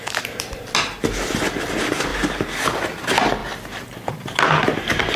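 Packaging being handled: plastic and cardboard rustling as a small bag of screws is put down and the box contents are shifted, with a few sharp clicks and knocks.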